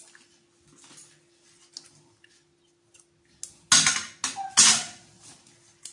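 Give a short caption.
Metal surgical instruments clicking as they are handled.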